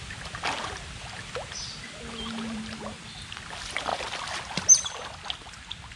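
Pond water splashing and sloshing irregularly as small animals swim and tussle in it, with a sharp high chirp about four and a half seconds in.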